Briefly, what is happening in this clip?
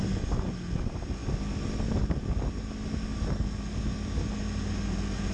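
Snowmobile engine running steadily while riding along a trail, its drone easing off and picking up again briefly a few times.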